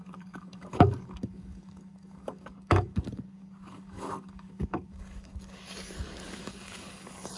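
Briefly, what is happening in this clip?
A cleaver-style knife knocking and breaking through a baked mud crust around a fish: several sharp knocks and crumbling chunks.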